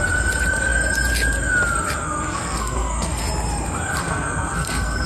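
A siren wailing: one long tone that holds, then slides down over about two seconds, and starts again high about four seconds in.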